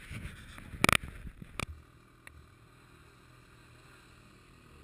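Knocks and rustling right against the camera microphone for about two seconds, with a sharp loud burst about a second in. After that comes a faint, steady drone of snowmobile engines.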